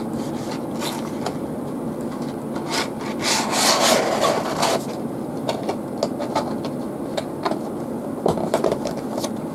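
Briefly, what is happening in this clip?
Paper instruction leaflets and a cardboard-and-plastic product box being handled: scattered light clicks and rustles.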